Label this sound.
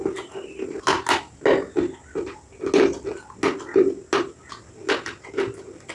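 slate pencil chewing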